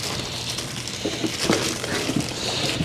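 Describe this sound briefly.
Cardboard box and packing material rustling, with scattered light knocks and clicks as parts are taken out.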